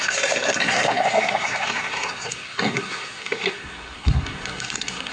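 Water pouring from an insulated bottle into a stainless steel camp cup, the pitch rising as the cup fills. A sharp click follows near the three-second mark, then a dull thump about four seconds in.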